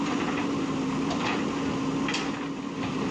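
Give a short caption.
JCB 3DX backhoe loader's diesel engine running steadily while the backhoe digs soil.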